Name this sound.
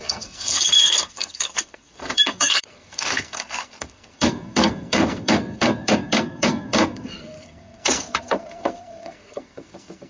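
metal knocking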